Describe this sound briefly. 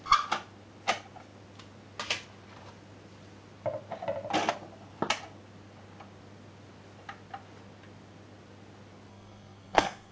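Clicks and clunks from a Bush record player's autochanger deck and tonearm as a 12-inch record is loaded and the changer set going.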